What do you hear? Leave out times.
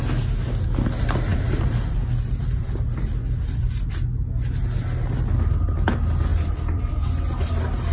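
Handling noise from a WonderFold X4 wagon's fabric rear basket: nylon rustling and scattered small clicks as its zipper ends are worked together by hand, over a steady low hum.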